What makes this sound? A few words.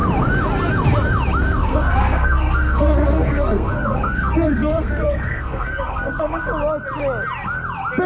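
police siren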